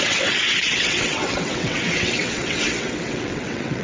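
Rustling and scraping of cut date palm fronds dragged over dry leaves and dirt, loudest about a second in and then fading, over a steady hiss.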